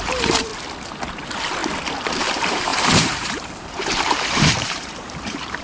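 River water running, with a few splashes; the two loudest come in the second half, about a second and a half apart.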